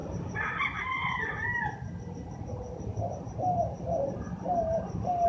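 A rooster crows once, about half a second in, over a steady high chirping of crickets. In the second half a bird calls in a run of short, slightly falling notes.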